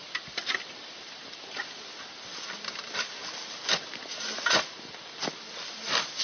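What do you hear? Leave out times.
A shovel chopping into grass and soil at a ditch edge.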